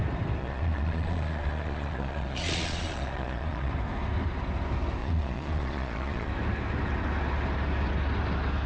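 Kenworth W900L semi truck's diesel engine idling with a steady low rumble, with a short hiss of released air about two and a half seconds in.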